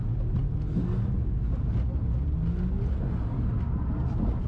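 Naturally aspirated Ford FG Falcon engine heard from inside the cabin, revving under throttle with its pitch rising and falling as the car is swung into a slide.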